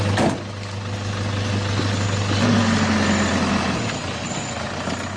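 Ambulance van's engine running steadily, with a loud slam, a door shutting, about half a second in.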